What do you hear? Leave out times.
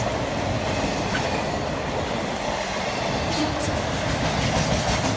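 Freight train of autorack cars rolling past close by: steady, loud noise of steel wheels on rail, with occasional clicks from the wheels over the track.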